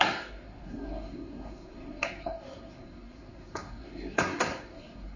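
A wooden spoon knocking and scraping against the side of a ceramic-coated cooking pot of simmering rice, a few sharp knocks at a time in small clusters.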